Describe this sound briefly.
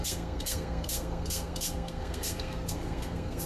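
Pump-spray cologne bottle spritzed again and again.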